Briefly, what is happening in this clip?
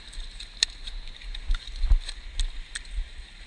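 Wind buffeting a body-worn camera's microphone over the wash of surf breaking on lava rock.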